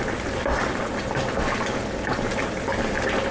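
Chicken pieces simmering in broth in a stainless steel pot, a faint steady bubbling sizzle, stirred with a spatula that gives a few light knocks against the pot, the sharpest about half a second in.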